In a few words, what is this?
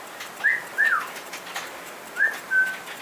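whistle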